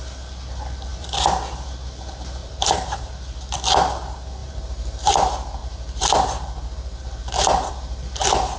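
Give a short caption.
Kitchen knife chopping yardlong beans on a wooden chopping board.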